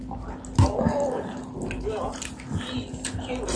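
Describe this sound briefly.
Child eating noodles with a fork, slurping and chewing, with a few sharp clicks of the fork against the plastic bowl.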